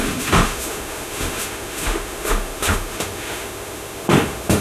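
Scattered light knocks and taps on a hardwood floor, then two sharp, louder knocks about half a second apart near the end.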